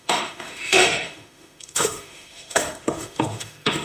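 Wooden spoon stirring a thick yogurt mixture in a stainless steel bowl, knocking and scraping against the bowl's side several times, loudest about a second in.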